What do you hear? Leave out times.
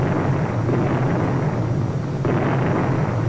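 Continuous rumble of a long string of bomb explosions running together, a Convair B-36's bomb train going off across the range.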